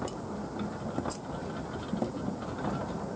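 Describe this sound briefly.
Talyllyn Railway 0-4-0 well-tank steam locomotive Dolgoch pulling away from a standstill.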